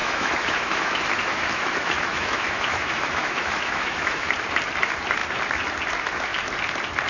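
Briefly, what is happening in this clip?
Audience applauding steadily.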